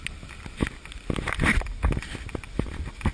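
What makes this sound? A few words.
footsteps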